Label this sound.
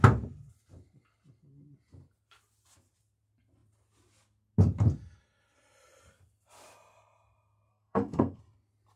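knocking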